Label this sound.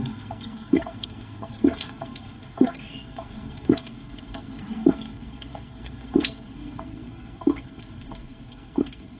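taps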